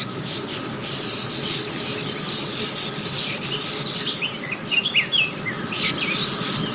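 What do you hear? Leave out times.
Sand martins calling over their burrow colony.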